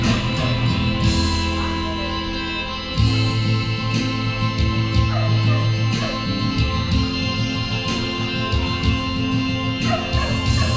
Dawu St., Dawu Township, Taitung County - Tribal evening
Karaoke, Traffic sound, Dog barking, Tribal evening